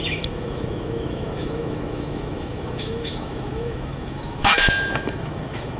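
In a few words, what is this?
air rifle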